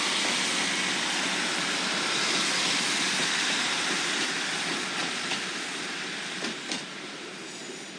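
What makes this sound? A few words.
diesel train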